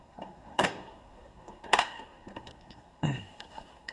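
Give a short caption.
Handling noise at a garage workbench as objects are picked up and moved.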